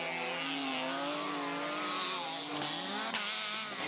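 Engines of several stock cars racing on a dirt track, revving up and down with their pitches rising and falling over one another, with a short sharp knock about three seconds in.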